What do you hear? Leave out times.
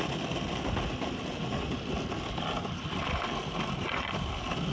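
Skateboard wheels rolling over a concrete road: a steady rumble, with wind buffeting the phone's microphone.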